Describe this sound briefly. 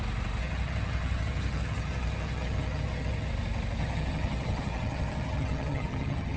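DAF LF truck's diesel engine idling steadily.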